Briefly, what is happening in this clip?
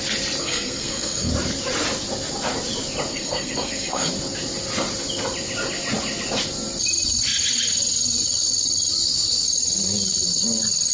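Insects trilling steadily.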